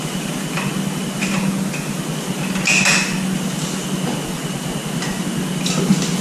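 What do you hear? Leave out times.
Small hard parts clicking and clinking as they are handled by hand.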